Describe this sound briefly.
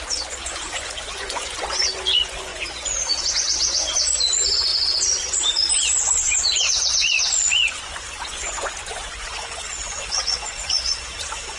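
Forest birds calling, in several runs of short high chirps and fast trills, over a faint steady trickle of a stream.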